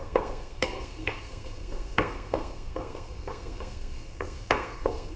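Wooden spatula stirring and scraping sliced red onions frying in oil in a nonstick frying pan, in irregular strokes about two a second, over a faint sizzle. The onions are early in frying, still pale, and being cooked until brown.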